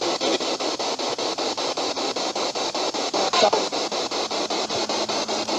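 Spirit box sweeping rapidly through radio stations: steady static chopped about ten times a second, with a brief snatch of a voice-like sound about three and a half seconds in, which is captioned as the word "Don't".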